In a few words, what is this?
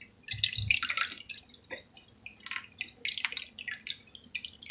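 draining water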